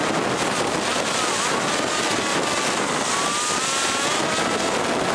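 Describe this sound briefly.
Suzuki Burgman 125 scooter's single-cylinder engine and belt drive running at road speed.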